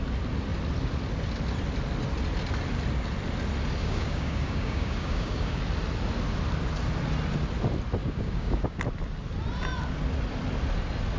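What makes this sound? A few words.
traffic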